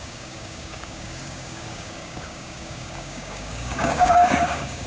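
Suzuki JB74 Jimny's 1.5-litre four-cylinder petrol engine running at low speed on an off-road climb. It gets louder about four seconds in, with a brief high note.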